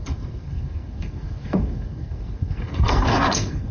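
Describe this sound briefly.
Hydraulic oil draining from an opened hydraulic cylinder into a catch container, pouring harder in two stretches as the piston rod is worked by hand.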